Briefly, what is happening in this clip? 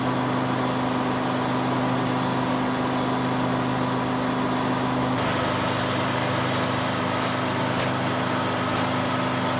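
Detroit Diesel engine running steadily as the power unit of a Frick circular sawmill, an even low drone.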